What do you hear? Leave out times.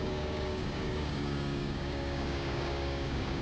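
Sport motorcycle engine accelerating hard through the gears, heard from the rider's seat. Its pitch dips and climbs again early on.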